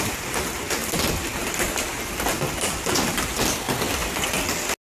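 Steady rain falling, with many sharp, irregular drop ticks close by; it stops abruptly just before the end.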